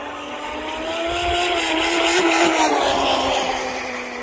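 Electric RC mono-hull speedboat running at speed with a high motor whine and a rush of spray. It gets louder and higher about a second in, is loudest around two and a half seconds, then drops in pitch and fades as it passes the bank.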